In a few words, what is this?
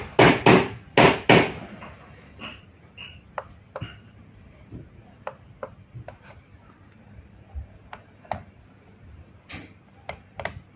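push button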